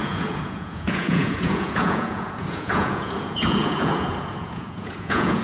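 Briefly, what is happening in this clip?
A squash rally: the ball is struck by the rackets and smacks off the walls and floor in a quick, irregular series of sharp hits, with short high squeaks of court shoes on the wooden floor between them.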